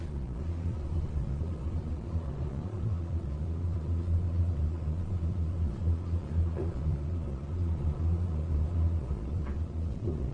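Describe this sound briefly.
1971 traction elevator, modernised by Amsler, travelling upward, heard from inside the cab.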